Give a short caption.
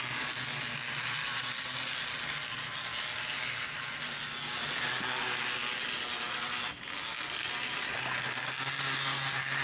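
Bachmann Spectrum 44-tonner model diesel locomotive running along the track under power, its small electric motor and gears whirring steadily.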